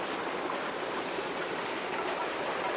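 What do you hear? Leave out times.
Small headwater brook running over rock, a steady rush of flowing water.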